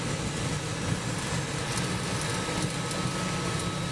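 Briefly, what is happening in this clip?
Jet engines of a three-engine airliner running at low power while it taxis, heard inside the cockpit as a steady low rumble with a thin steady whine above it.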